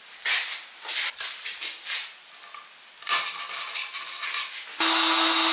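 A plywood panel is handled and rubbed against wood, with several short scrapes and a sharp knock about three seconds in. About five seconds in, a table saw is suddenly heard running steadily with a constant hum.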